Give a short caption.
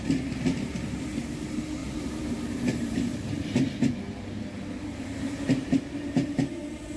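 RER B electric train pulling out of the station.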